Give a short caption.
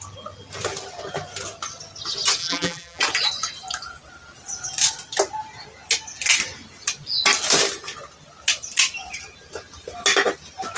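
Potatoes being peeled with a knife and dropped and rinsed in a metal pot of water: scattered clicks and scrapes with short splashes and drips.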